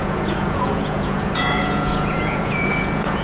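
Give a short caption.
Small birds chirping over a steady low hum.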